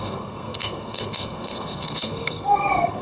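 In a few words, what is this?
wax strip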